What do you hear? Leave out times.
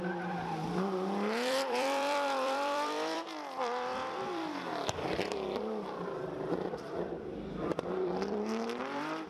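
Air-cooled flat-six engines of classic Porsche 911 SC rally cars being driven hard, one car after another. The engine note climbs and drops repeatedly with throttle and gear changes through the corners.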